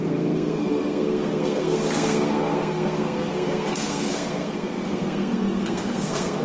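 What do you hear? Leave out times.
Arc welding at a metal stand.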